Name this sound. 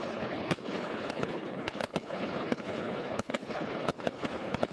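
firework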